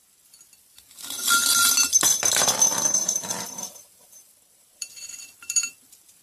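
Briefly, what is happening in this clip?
Plastic lattice toy balls with bells inside clattering and jingling as a lovebird rummages and tosses them about in a bowl. This comes as about eight short bursts, each with a bright bell ring running through the rattle.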